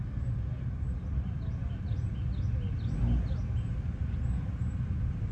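Outdoor ambience: a steady low rumble with faint distant voices. About one and a half seconds in, a bird gives a quick run of about a dozen short chirps lasting under two seconds, over a faint high tick repeating about twice a second.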